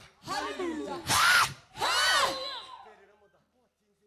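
A man's loud, harsh, distorted shouting through a microphone and PA, two drawn-out calls that rise and fall in pitch, the first and loudest about one and a half seconds in. The sound fades away about three and a half seconds in.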